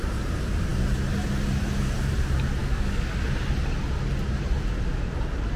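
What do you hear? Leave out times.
Steady city road traffic noise.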